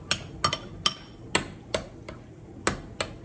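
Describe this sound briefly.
Metal spoon clinking and scraping against a ceramic bowl while stirring and breaking up chunks of partly cooked egg whites in oatmeal.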